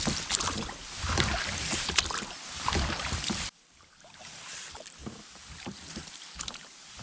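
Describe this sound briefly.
Wind buffeting the microphone over a small boat on the water, with scattered knocks and splashes from the boat and gear.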